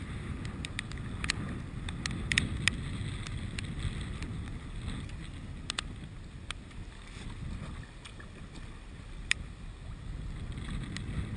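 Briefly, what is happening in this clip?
Wind buffeting the microphone over choppy water.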